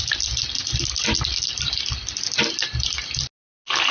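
A pot of chicken curry bubbling faintly, with scattered small pops and drip-like ticks. The sound drops out for a moment about three and a half seconds in, then comes back as a steady bubbling hiss.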